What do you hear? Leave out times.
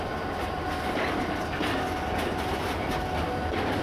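A Freightliner Class 66 diesel locomotive passes with its engine running.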